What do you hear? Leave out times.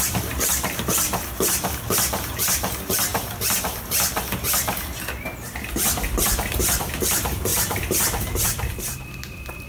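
Hand floor pump inflating a 29-inch mountain bike tyre.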